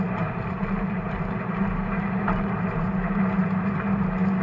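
Snaefell Mountain Railway's Victorian electric tram running uphill on its four electric traction motors: a steady hum with wheel-on-rail noise, heard from inside the wooden cab.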